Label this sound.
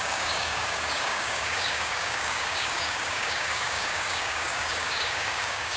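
stream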